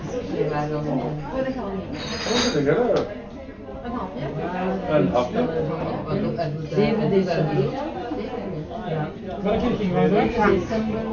Warm and quiet ambiance in a Belgian restaurant of the coast. On the nearby table, some old persons drink Sint-Idelsbald beer, the local beer. Two of them make mimic they are dying, everybody laugh. On the coast during the winter time, every bar, restaurant, tavern, have a warm and welcoming ambience. It's not especially the case in summer, because of the tourists inrush.
Koksijde, Belgium, 16 November 2018, ~19:00